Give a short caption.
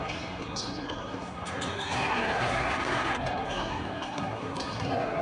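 Live basketball game sound in a gym: a ball bouncing on the hardwood court, short sneaker squeaks and a steady hum of crowd voices.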